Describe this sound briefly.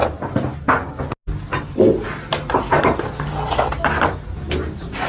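Metal baking trays clattering and scraping as they are shifted and lifted with tongs and a wooden stick: a string of irregular knocks and scrapes.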